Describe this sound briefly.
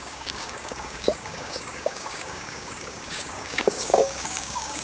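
Stream water trickling steadily over rocks.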